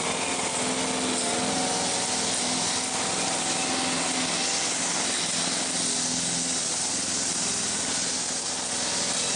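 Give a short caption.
A rotary lawn mower's engine runs steadily as it cuts grass. Later it gives way to the higher, rasping run of an engine-driven brush cutter trimming the lawn.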